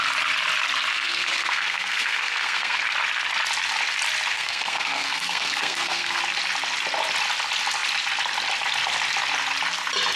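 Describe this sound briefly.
Flour-coated chicken pieces frying in hot oil in a pan: a dense, steady sizzle.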